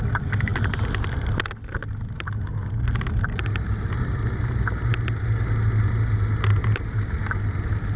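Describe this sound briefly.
Mountain bike rolling fast along a tarmac road, with wind rumbling over the handlebar camera's microphone. A whine that shifts in pitch comes and goes, with scattered clicks and rattles from bumps.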